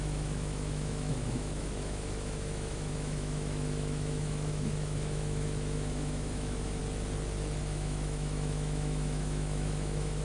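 Steady electrical hum with a constant hiss underneath, the background noise of an old analogue recording, with no voice.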